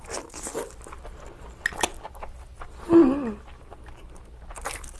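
A person slurping and chewing a mouthful of cold noodles in spicy red sauce, with wet mouth sounds and small clicks of chopsticks against a glass bowl. About three seconds in there is a short falling hum from the eater, the loudest sound, and a noisy slurp follows near the end.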